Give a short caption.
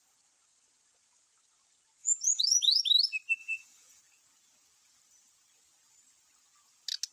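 Brown-chested jungle flycatcher singing.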